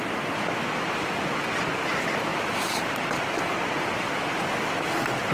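Wood fire under a mess tin cooking on a grill: a steady hiss with a few scattered sharp crackles and metal clinks, several in the middle and one near the end as the lid is lifted off the steaming tin.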